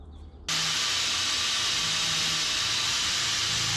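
Corded angle grinder running with its disc lightly grinding along the steel teeth of a hedge cutter blade to sharpen them, a steady hissing noise that starts suddenly under a second in.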